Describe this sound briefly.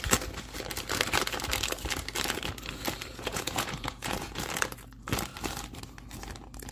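An eBay padded mailer being crinkled and torn open by hand: an irregular run of crackles, rustles and short rips.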